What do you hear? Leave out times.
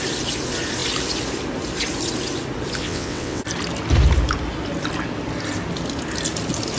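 Tap water running into a steel bowl while hands wash raw prawns.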